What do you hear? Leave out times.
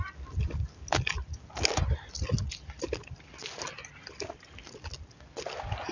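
Distant fireworks popping and crackling faintly at irregular intervals.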